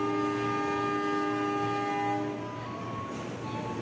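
Train horn sounding one long, steady chord of several tones that cuts off about two and a half seconds in, over the rumble of passenger carriages rolling past.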